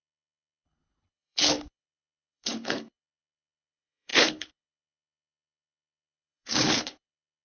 Schritte - Schuhe kratzen auf Steinboden
Shoe soles scratching over stone floor. Moving feet without raising the shoes
steps, shoes, sole, field-recording, stone, floor, scratch